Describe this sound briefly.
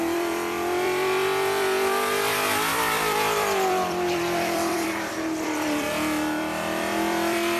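Holden Statesman burnout car held at high revs, its engine note wavering and dropping briefly several times, over the squeal and hiss of spinning rear tyres.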